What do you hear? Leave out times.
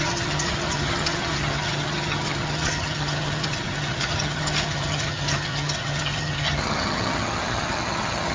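Tractor diesel engines running steadily under load while pulling soil-working implements, in several clips cut one after another. First a tractor driving a rotary tiller, with many sharp clicks from the implement.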